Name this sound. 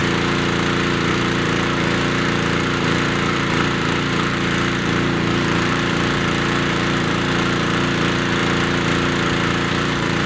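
small engine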